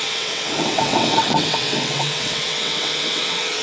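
Electric hair clippers running with a steady hum and hiss. A few light clicks come about a second in, ending in one sharp tap.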